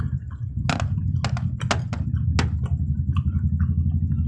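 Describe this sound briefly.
Crunching of hard-shelled peanut M&M candies being chewed and wooden chopsticks clicking against the candies on the plate.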